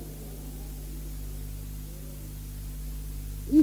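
Steady low electrical hum with faint hiss from an old tape recording, in a pause in a man's recitation; his voice comes back just before the end.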